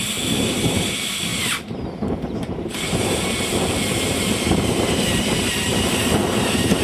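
Electric screwdriver with a hex bit running steadily on a bolt in a model helicopter's rotor head. It winds down and stops about one and a half seconds in, starts again about a second later, and runs until near the end.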